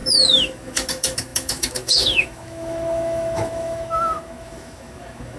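Senegal parrot giving two sharp, high whistles that fall in pitch, with a quick run of about eight clicks between them. Then a steady, lower tone holds for about three seconds, with a short faint chirp partway through.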